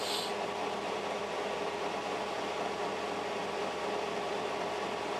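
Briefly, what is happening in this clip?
Inside a 2002 Blue Bird CS school bus: the Cummins ISL9 inline-six turbodiesel idling under a steady whine from the heater blowers.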